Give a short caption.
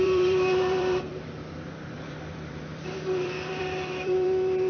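Spindles of a C.R. Onsrud dual-head CNC router cutting out wooden cutting boards: a steady high whine with the hiss of the cut.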